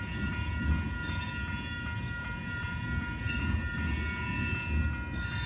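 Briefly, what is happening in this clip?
Loaded tank cars of a freight oil train rolling past over a level crossing: a continuous low rumble of steel wheels on the rails, with the crossing's warning bell ringing steadily.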